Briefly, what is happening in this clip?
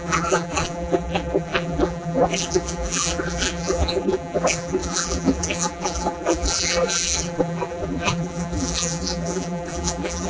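Close-miked eating sounds of rice and chicken curry eaten by hand: chewing with irregular wet smacks and clicks.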